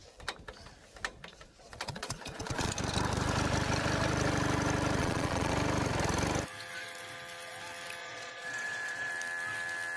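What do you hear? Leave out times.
Small electric motor of a miniature model water pump set running.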